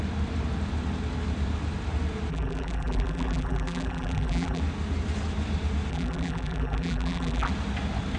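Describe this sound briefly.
Diesel engines of hydraulic excavators running steadily under load as a deep, continuous drone, with a few sharp knocks.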